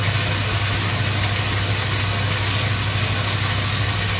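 Floured slices of pork liver sizzling steadily in hot oil in a non-stick frying pan.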